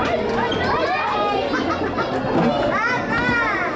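Background chatter of shoppers in a busy shop, with high-pitched voices rising and falling in pitch, clearest about three seconds in.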